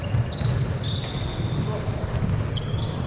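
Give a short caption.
Basketball being dribbled on a hardwood court in a large echoing hall, with players' voices calling out and high squeaks from shoes on the floor.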